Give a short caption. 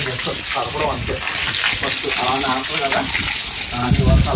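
Water gushing from a garden hose, the stream fanned out at the nozzle and splashing onto a wet concrete roof, a steady hiss.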